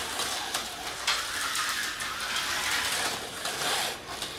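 Vintage Tyco HO slot cars running around a plastic track: a steady high whir and hiss from the small electric motors and pickups on the rails, with scattered clicks.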